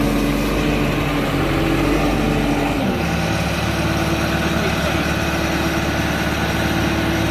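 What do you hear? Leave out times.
Boat forklift's engine running, its pitch stepping down and back up several times as the boat is lifted and carried.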